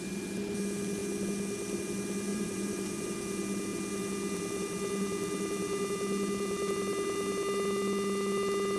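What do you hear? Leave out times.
Voyager 2 plasma wave instrument's wideband waveform played as audio: steady interference tones, including the spacecraft power supply's constant 2.4 kHz tone and narrow tones from the particle instruments, over a hiss.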